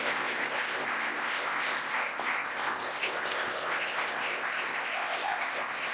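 Audience applauding loudly and steadily, with a single voice briefly calling out over the clapping near the end.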